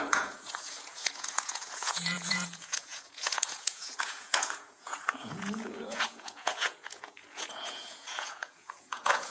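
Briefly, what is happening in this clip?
Plastic and paper packaging crinkling and rustling as gloved hands open and handle an evidence swab kit. Low voices come and go in between.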